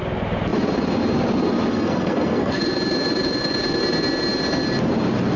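V-22 Osprey tiltrotor running close by, a steady rushing drone of rotors and engines that grows louder about half a second in. A faint high whine sits on top of it through the middle.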